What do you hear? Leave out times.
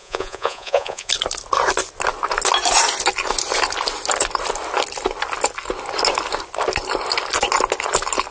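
Close-miked ASMR eating sounds of a mouthful of baked lasagna being chewed, with many small irregular clicks and smacks.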